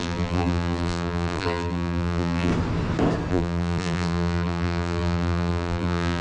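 Plate-loaded leg press sled and weight plates knocking and clanking during slow reps, a few sharp knocks with the loudest about two and a half seconds in, over a steady low hum.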